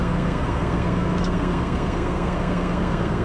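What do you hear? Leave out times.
Steady drone of a ship's engine-room machinery running, a low hum that throbs slowly and evenly.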